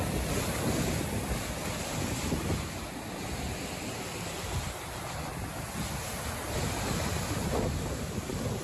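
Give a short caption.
Rough lake waves surging and breaking on shore, with strong wind buffeting the microphone in a steady low rumble.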